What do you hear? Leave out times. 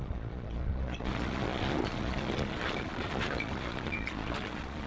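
Pickup truck driving slowly over a rocky dirt track: a steady low rumble of engine and tyres.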